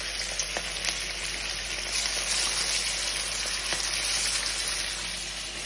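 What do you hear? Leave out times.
Marinated chicken pieces deep-frying in hot oil in a wok: a steady, dense sizzle with scattered small pops.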